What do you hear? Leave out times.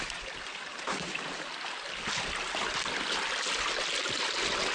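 Footsteps pushing through thick swamp undergrowth.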